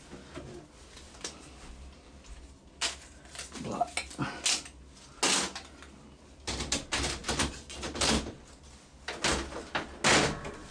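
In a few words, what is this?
printer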